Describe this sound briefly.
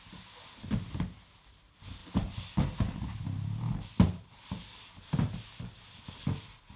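A large inflated latex balloon being handled, pressed and hugged against fur, with irregular soft knocks and rubbing.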